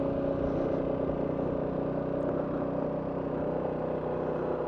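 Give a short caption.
Motorcycle engine idling steadily close to the microphone, with an even pitch that neither rises nor falls.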